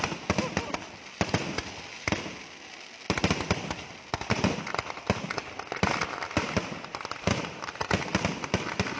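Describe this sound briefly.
Firework display: rapid, irregular strings of firecracker bangs, loud throughout.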